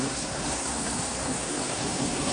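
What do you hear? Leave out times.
Compressed-air spray gun hissing steadily as it sprays lacquer onto carved wood.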